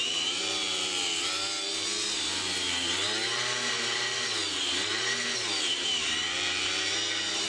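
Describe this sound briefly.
Hitachi 125 mm angle grinder cutting through a rusty metal bar with a cut-off disc: a steady motor whine and grinding hiss whose pitch dips and recovers several times as the motor slows under load and picks up again.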